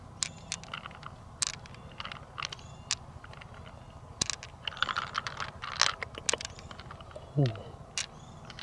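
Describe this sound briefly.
Pearls clicking against one another as they are picked one by one from an opened freshwater mussel and dropped onto a handful of pearls: sharp, irregular clicks.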